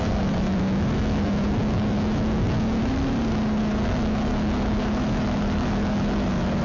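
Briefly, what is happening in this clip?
FPV quadcopter's brushless motors and propellers droning steadily over a rushing hiss.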